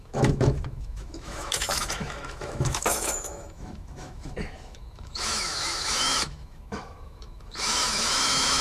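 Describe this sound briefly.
Cordless drill working into a log wall, first in short bursts.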